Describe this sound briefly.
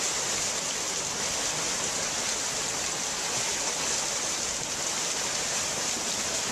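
Water-powered sash sawmill running: its wooden gearing and saw mechanism clatter and knock steadily.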